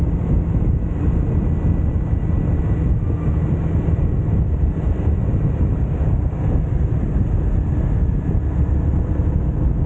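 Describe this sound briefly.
Motorcycle riding at steady speed.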